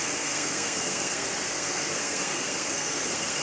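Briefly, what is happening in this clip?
Steady machine noise of a polyethylene pipe extrusion line running, an even hissing rush.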